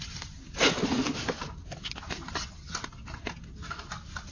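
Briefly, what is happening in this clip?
Scattered clicks, scrapes and rustles of hands working loose potting soil and handling a plastic plant pot.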